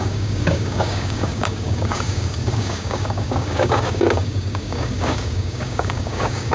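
Footsteps and scuffs of a person picking their way back over loose rubble in a tunnel, with scattered small clicks and knocks and one louder knock about four seconds in, over a steady low hum.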